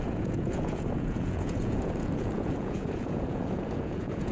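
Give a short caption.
Wind rushing over the microphone, mixed with the steady rumble of an electric scooter rolling along the boardwalk.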